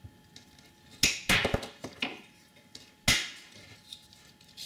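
Diagonal side cutters snipping through an 8-pin CPU power extension cable: a series of sharp snaps, the loudest a little past three seconds in.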